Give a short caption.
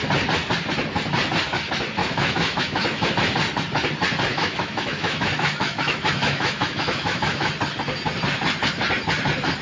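Long freight train of open wagons rolling past, loud and steady: the rumble and rapid clatter of many wheels over the rail joints.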